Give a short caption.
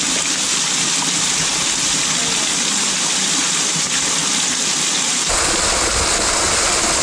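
A thin waterfall splashing down onto rock and a pool, heard up close from beside and behind the falling water: a steady rush of water.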